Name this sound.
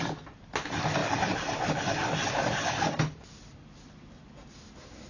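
pencil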